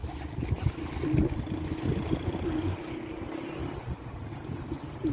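Domestic pigeons cooing: several low coos in a row, one drawn out for about a second midway, over a low steady rumble.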